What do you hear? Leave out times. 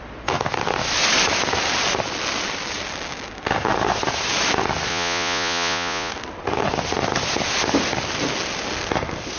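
Röder 'Wirbelwind' bundle of 12 mm roman candles firing.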